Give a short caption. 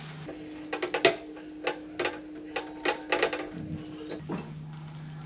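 Steel spoon stirring a frying pan of thick masala, clinking and scraping against the pan many times.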